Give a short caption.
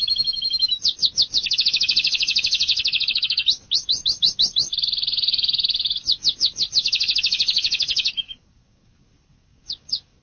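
Domestic canary singing long, rapid-fire trilled phrases of fast repeated notes, one roll running straight into the next.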